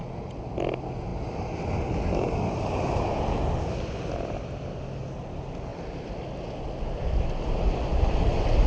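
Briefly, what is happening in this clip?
Wind buffeting the microphone, with waves washing against a rocky shoreline.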